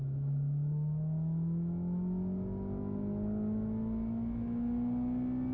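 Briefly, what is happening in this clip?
1997 Acura Integra GS-R's 1.8-litre VTEC four-cylinder with an aftermarket exhaust, heard from inside the cabin, accelerating.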